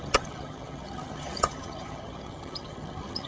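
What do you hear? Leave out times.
Two short sharp clicks.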